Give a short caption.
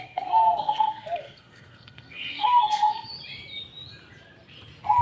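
A chorus of caged songbirds chirping and singing over one another.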